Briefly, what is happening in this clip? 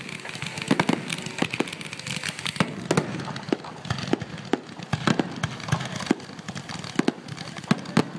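Fireworks display: a rapid, irregular string of sharp bangs and crackles from aerial shells bursting.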